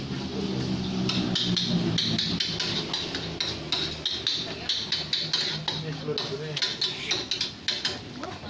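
Spatula scraping and clanking against a wok as fried rice is stir-fried, in quick irregular strokes.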